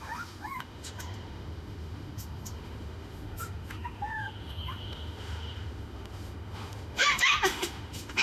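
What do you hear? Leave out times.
Toy Pomeranian puppy giving short, sharp barks.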